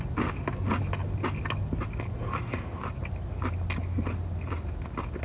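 Close-up chewing of a crisp-crusted Ohio Valley-style pizza square: an irregular string of sharp crunches and mouth clicks as the crust is chewed.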